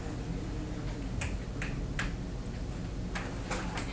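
Steady low room hum with about five faint, sharp clicks in the middle and latter part.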